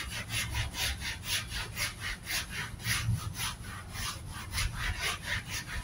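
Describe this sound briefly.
Hand scrub brush scrubbing a wet, soapy fabric bath mat on a tiled floor.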